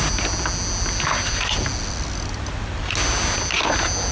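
Failing LED filament light bulb, just switched on, making a faint, irregular clicking, a handful of clicks over a few seconds, over a faint steady high whine. The clicking is a sign of the bulb's fault, which the uploader thinks may be a failed buck converter in its driver.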